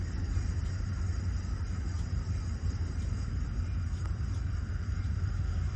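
Low, steady rumble of an approaching Canadian National diesel freight train.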